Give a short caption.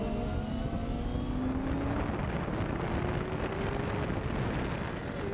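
BMW S1000RR inline-four engine at track speed, largely buried under heavy wind noise on the microphone.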